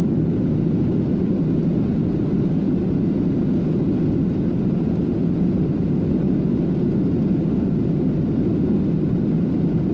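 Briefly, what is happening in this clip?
Jet airliner engines heard from inside the cabin over the wing: a steady low rumble at an even level, with no spool-up.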